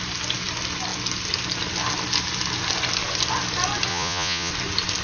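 Battered walleye and crappie pieces deep-frying in hot oil: a steady sizzle dotted with many small pops and crackles.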